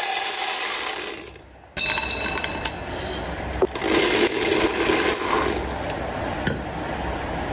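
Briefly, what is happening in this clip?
Small clicks and rustling of plastic wrapping as battery puck lights are handled.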